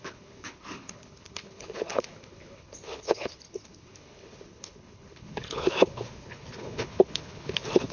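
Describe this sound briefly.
Large kitchen knife cutting bell peppers on a wooden cutting board: irregular sharp knocks of the blade striking the board.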